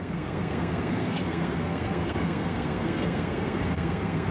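Steady rushing cabin noise of an airliner in flight, with a constant low hum underneath and a few faint clicks.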